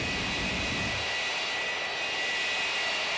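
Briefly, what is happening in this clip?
Jet truck's jet engine running with a loud, steady high whine.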